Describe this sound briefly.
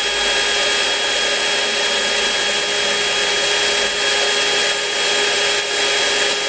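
Drill running steadily at speed with a Unika arrowhead-tipped tile bit, grinding its way into an ordinary ceramic tile: an even whine with grinding.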